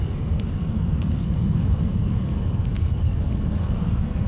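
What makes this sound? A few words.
bird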